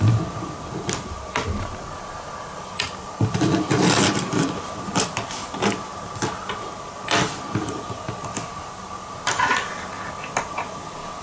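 Plastic K'nex pieces being handled and set down on a wooden table: scattered faint clicks and taps, with a short rattle of handling about three and a half seconds in. A faint steady hum runs underneath.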